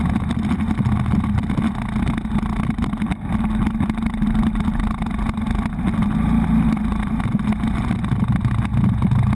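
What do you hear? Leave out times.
Motorcycle engine running steadily as the bike rides along, heard through a handlebar-mounted action camera together with wind and road noise.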